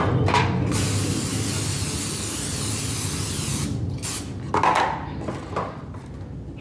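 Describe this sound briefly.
Aerosol cooking spray hissing in two long sprays as foil baking pans are greased, with a few light knocks of the foil pans being handled between and after the sprays.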